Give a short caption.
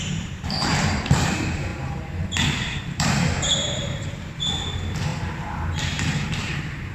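Volleyballs being struck and bouncing on a hard indoor court floor, a series of separate thuds, with a few short high squeaks, over a steady low hum.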